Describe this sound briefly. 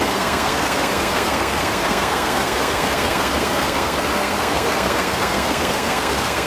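Loud, steady rushing noise, like a hiss, that never changes and covers any eating sounds.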